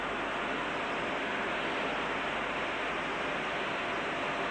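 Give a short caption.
A steady rushing noise with no distinct events or pitch, even throughout.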